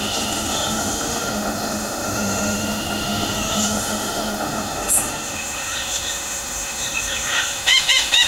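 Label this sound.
forest ambience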